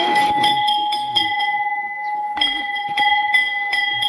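Temple bell rung over and over, struck about three times a second so that its ring never dies away, with a short break about two seconds in.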